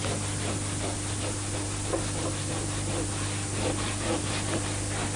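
Wax crayon rubbed on its side back and forth across thin paper laid over modelling clay: a faint scratchy stroke repeating a few times a second, over a steady low hum.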